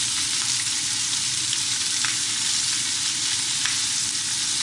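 Homemade seafood boil sauce sizzling steadily in a stainless steel pan as it is stirred with a plastic spoon, with a few light taps of the spoon against the pan.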